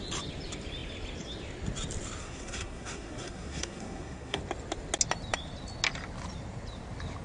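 Kitchen knife cutting a yellow bell pepper held in the hand: a run of crisp clicks and snaps as the blade goes through the flesh, loudest about four and a half seconds in, over faint steady low background noise.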